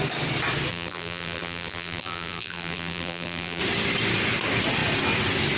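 Metal utensils stirring and knocking against a steel karahi as meat fries and sizzles over a gas flame. Sharp metal clacks come in an irregular run during the first half and once more later, over a steady sizzle.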